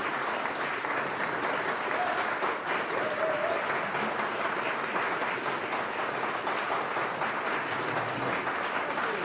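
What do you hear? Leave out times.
Audience applauding steadily, with a few voices calling out.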